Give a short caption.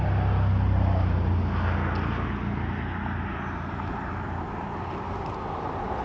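Passing road traffic.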